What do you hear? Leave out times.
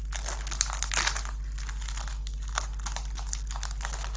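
Small snack bag crinkling and crackling irregularly as fingers pick and pull at it, trying to tear it open.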